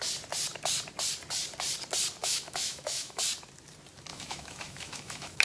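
Fine-mist pump bottle of Urban Decay De-Slick setting spray spritzed over and over in quick succession, about three short hisses a second, stopping after about three and a half seconds.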